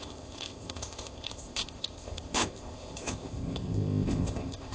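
Automatic sliding glass entrance doors running, a low motor rumble that swells about three and a half seconds in, with scattered light clicks and taps.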